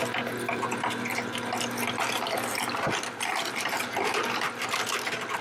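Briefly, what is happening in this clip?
Vertical slow (masticating) juicer running as it crushes carrots and beets: a steady low motor hum with many irregular crunching clicks from the vegetables.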